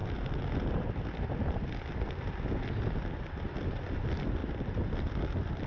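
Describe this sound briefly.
Steady, loud wind buffeting the microphone of a camera on a road bike riding in a racing group at about 26 mph.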